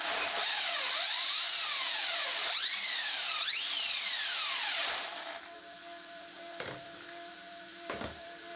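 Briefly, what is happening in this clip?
Electric motor and drivetrain of an RC car converted from nitro to electric, revved with the wheels spinning free.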